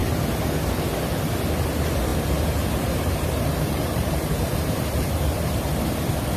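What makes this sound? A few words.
stream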